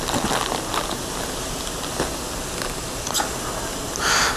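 A large plastic pet-food bag and papers crinkling and rustling as they are handled, with scattered small clicks. There is a brief louder rustle about four seconds in.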